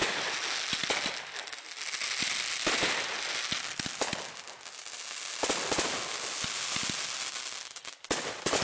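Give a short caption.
Consumer 1.4G aerial fireworks going off.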